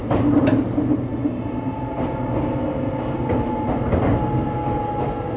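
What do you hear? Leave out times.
Kintetsu 6620-series electric train running, heard from inside a car as it comes in to a station stop.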